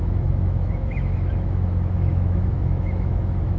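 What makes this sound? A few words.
foghorn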